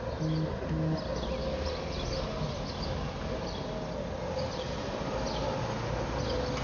Soundscapes > Urban
Tarragona 14 May 2024 pigeons birds cars
Birds cooing, tweeting in more quiet outdoor ambience. Vehicles are heard in distance and sometimes closer. Recording device: Samsung smartphone.